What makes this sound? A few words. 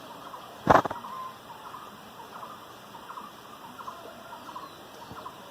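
animal calls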